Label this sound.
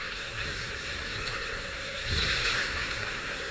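river rapid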